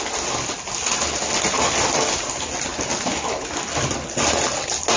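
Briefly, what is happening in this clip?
Crinkling and rustling of plastic instant-noodle packets being torn open and handled, as the dry noodle blocks are pulled out onto a plate.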